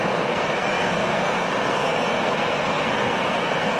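Boeing 747-400 freighter's four jet engines running at taxi power: a steady rushing noise with a faint high whine riding over it.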